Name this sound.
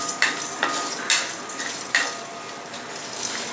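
spatula stirring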